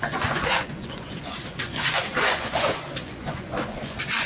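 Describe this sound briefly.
Parts and hand tools being handled during assembly of an electric unicycle: scattered clicks and rattles with short bursts of rustling noise.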